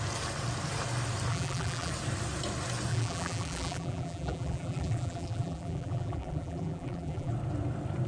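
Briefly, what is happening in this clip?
Stovetop cooking: a steady low hum.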